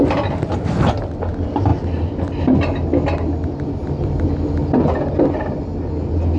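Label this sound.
alpine coaster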